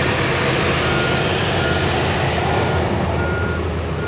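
The Johnston VT650 road sweeper's auxiliary donkey engine running steadily, a low drone with hiss over it, while a warning beeper gives short high beeps roughly once a second. About three seconds in the upper hiss dies down as the engine's resealed sound-proofing enclosure drops shut.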